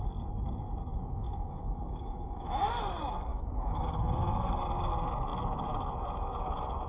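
Radio-controlled rock crawler's electric motor and gear drive whining as the truck climbs over rock; the whine rises and falls briefly about three seconds in, then runs steadier and louder in the second half.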